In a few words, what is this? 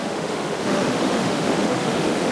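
waterfall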